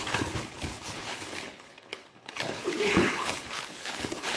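Plastic air-cushion packing and cardboard rustling and crinkling as hands rummage through a shipping box, with scattered clicks and taps.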